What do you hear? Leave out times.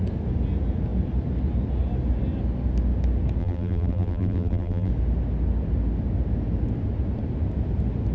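Steady low rumble of outdoor ambience, with faint, scattered shouts and voices of players on the field.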